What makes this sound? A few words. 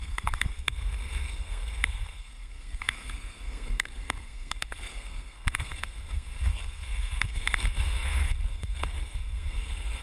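wind noise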